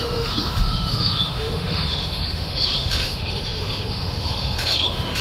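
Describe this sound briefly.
A chorus of many birds chirping and calling at once.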